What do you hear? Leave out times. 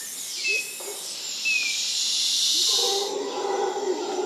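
Birds chirping and calling outdoors, with many short chirps, whistles and a rapid trill, over a steady high thin tone.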